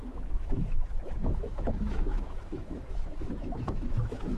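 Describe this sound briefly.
Small waves slapping irregularly against the hull of a drifting boat, with wind buffeting the microphone in a steady low rumble.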